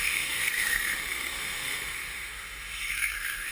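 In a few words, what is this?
go-kart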